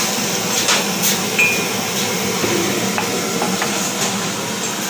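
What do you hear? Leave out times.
Dishes and utensils clinking and knocking now and then.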